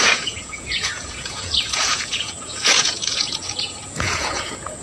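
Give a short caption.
Water from a plastic bottle trickling and dripping in short, irregular spurts onto hands and dry leaf litter.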